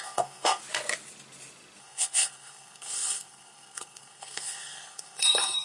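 Stamping supplies handled on a craft desk: a few sharp plastic clicks and taps in the first second, a couple more a second or so later, then soft rustling of paper and card.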